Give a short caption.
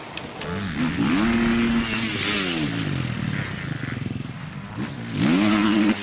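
Enduro dirt-bike engines revving hard in short bursts, pitch rising and falling with the throttle, with a few sharp knocks and clatter as the bikes go down.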